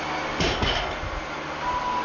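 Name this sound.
barbell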